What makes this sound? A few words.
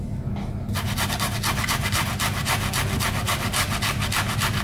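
grater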